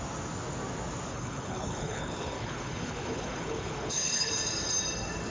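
Steady noisy hum of a model railroad exhibit hall, with a shrill, whistle-like tone lasting about a second some four seconds in.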